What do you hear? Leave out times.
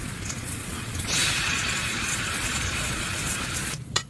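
Minced garlic and shallot sizzling in hot oil in a steel wok.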